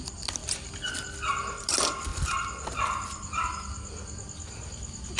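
A few sharp snips of pruning shears cutting leaves, while a dog gives a run of short, high yips and whines between about a half and three and a half seconds in.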